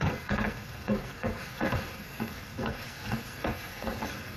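Wooden spatula stirring and scraping chicken mince and diced vegetables around a frying pan: a string of short, uneven knocks and scrapes, about two or three a second, loudest in the first two seconds, over a low sizzle of the food frying.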